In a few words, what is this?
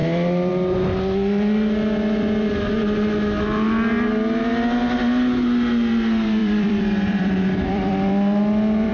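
motorcycle engine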